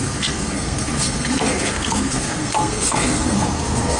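A few faint, sharp metallic clicks and taps from hand tools being handled at a motorcycle's front wheel hub, the clearest two a little under three seconds in, a third of a second apart.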